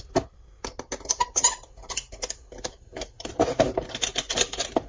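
Screwdriver and wire being worked at the screw terminals of an electrical switch board, fastening the neutral wire: a run of small clicks and scrapes, busiest in the second half.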